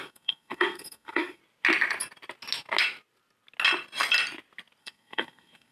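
Pieces of fired terracotta from a gullak (clay money bank) clinking and knocking together: a run of short, uneven, hard clinks with brief ringing.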